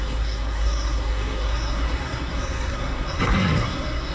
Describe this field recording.
“Posting postcards in a rainy day at the time of covid19” Soundwalk, Chapter LIX of Ascolto il tuo cuore, città. I listen to your heart, city. Tuesday April 28th 2020. Walking to outdoor market and posting postcard, San Salvario district, forty nine days after emergency disposition due to the epidemic of COVID19. Start at 11:23 a.m., end at h. 11:50 A.m. duration of recording 27’17”, The entire path is associated with a synchronized GPS track recorded in the (kml, gpx, kmz) files downloadable here: